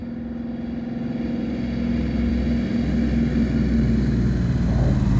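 A large propeller-driven fuel plane's engines running as it comes in to land. The sound grows steadily louder as the plane approaches.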